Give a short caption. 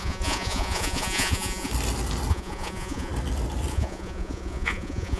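Plastic toy vehicles rolling and scraping over gritty soil, over a steady low hum.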